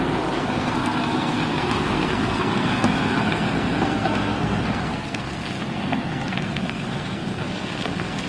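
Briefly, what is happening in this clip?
Diesel engine of a 2008 Ford F550 flatbed truck, a 6.4-litre V8 Power Stroke, running steadily, its note swelling and easing slightly now and then. The turbo is listed as non-operational.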